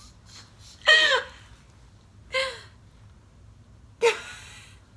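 Three short bursts of laughing and gasping from young women, with pauses between them; the first is the loudest.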